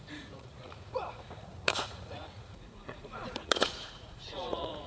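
Two sharp cracks of a cricket bat striking the ball in the practice nets, about two seconds apart, the second a quick double crack.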